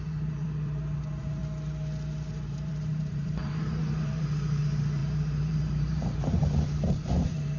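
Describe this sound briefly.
A John Deere 245 excavator's diesel engine runs steadily under digging load, with a thin hydraulic whine that comes and goes.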